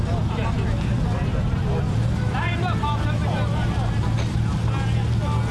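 V8 engines of a Chevrolet Camaro ZL1 and a Jeep Grand Cherokee SRT idling side by side at a drag-race start line: a steady, loud low rumble with no revving. Faint voices are heard in the background.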